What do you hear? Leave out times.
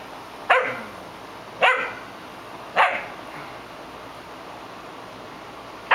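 A small dog barking: five sharp barks.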